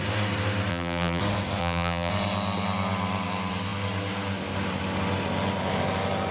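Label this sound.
chainsaw engine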